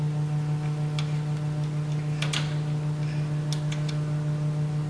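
A few light metallic clicks and taps from a wire terminal being fitted onto a motorcycle starter's top post, over a steady low hum.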